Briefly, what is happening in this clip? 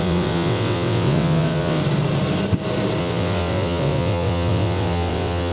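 John Deere 5310 tractor's diesel engine running under load as the tractor works to pull out of deep mud.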